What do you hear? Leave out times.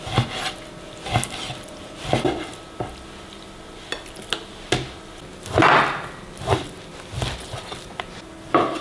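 Kitchen knife slicing raw chicken and beef on a wooden cutting board.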